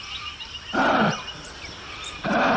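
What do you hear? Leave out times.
Wild animal calls in turn.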